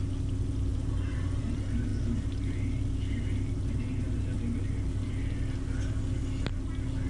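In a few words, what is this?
hum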